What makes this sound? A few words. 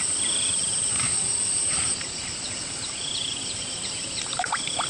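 hoe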